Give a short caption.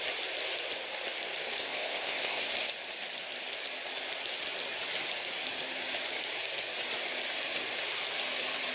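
Model EH200 electric locomotive and its train of Taki 1000 tank wagons running on model track: a steady small-motor hum under a rapid, continuous clicking of wheels over the rail joints.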